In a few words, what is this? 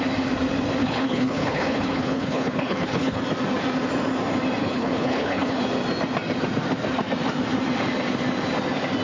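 freight train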